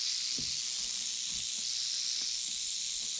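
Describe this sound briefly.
Timber rattlesnake rattling its tail in a steady high buzz.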